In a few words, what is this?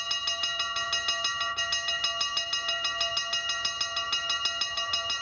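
level crossing bell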